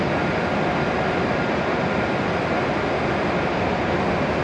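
Steady whir of an E7 series shinkansen standing at the platform with its onboard equipment running, a constant noise with a faint high whine in it.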